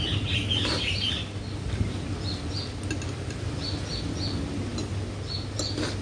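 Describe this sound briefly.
Metal spoon and fork clinking and scraping against ceramic plates while eating, with a scatter of sharp clinks.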